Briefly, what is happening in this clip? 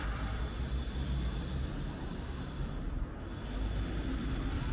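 City street traffic.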